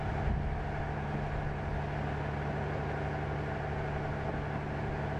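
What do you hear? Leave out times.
KiHa 40 series diesel railcar heard from aboard while running, its diesel engine droning under the clatter of wheels on the rails.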